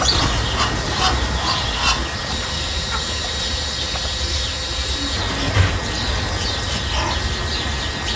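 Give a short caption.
Scattered short chirps and calls of birds in an aviary, over a low rumble.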